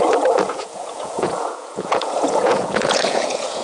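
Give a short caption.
Ocean water sloshing and splashing close to the microphone in shallow surf. It swells and falls irregularly, with a few sharper splashes.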